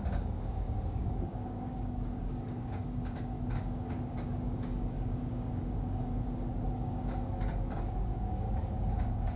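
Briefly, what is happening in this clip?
Cabin noise of a driverless Doha Metro train running along its track: a steady low rumble with a steady motor hum, and scattered clicks and rattles.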